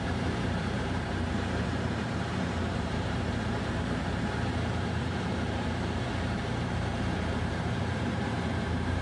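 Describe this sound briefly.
Steady drone of a Douglas DC-3 Dakota's twin Pratt & Whitney R-1830 radial engines and slipstream, heard from inside the cabin in flight.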